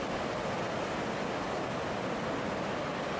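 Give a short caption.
Ocean surf breaking on a beach.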